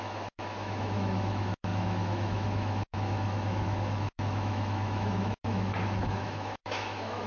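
A steady low machine hum, cut by short silent gaps about every second and a quarter, with a faint tick about six seconds in and another a second later.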